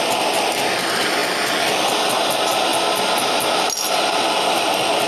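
Gas hand torch flame hissing steadily, with a single sharp click about three and a half seconds in.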